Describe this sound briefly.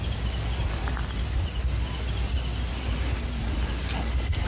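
Night insects chirping in a steady, high, pulsing trill. A low rumble runs underneath.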